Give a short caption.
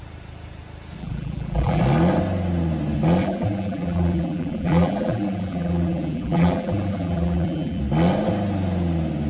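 Mercedes-Benz C300 (W205) turbocharged four-cylinder engine running through an aftermarket RES valved exhaust.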